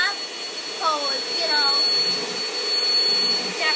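Vacuum cleaner motor running with a steady high-pitched whine over a rushing hiss.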